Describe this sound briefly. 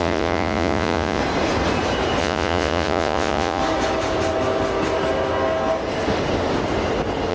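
Enclosed autorack freight cars rolling past, a steady rumble with the clickety-clack of steel wheels over rail joints.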